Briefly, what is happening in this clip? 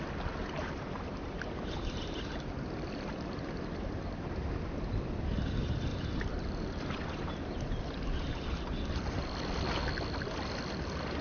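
Wind buffeting the microphone beside a flowing river.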